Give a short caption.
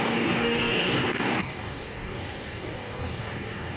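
Outdoor roadside sound: a vehicle running close by, with voices, and two sharp clicks.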